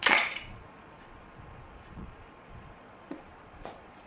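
A spoon clattering against a glass jar, one short clink and scrape about a quarter second in, followed by a couple of light clicks near the end.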